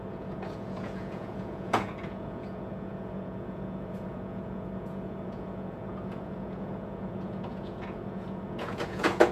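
The plastic front paper tray of an Epson L4160 printer is pulled out with a single click about one and a half seconds in. Near the end it is pushed back in with a quick run of three or four clacks.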